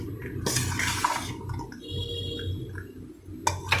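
A steel spoon stirring moist corn chaat in a stainless steel bowl, with a burst of wet scraping about a second in. Two sharp clinks of the spoon against the steel bowl near the end.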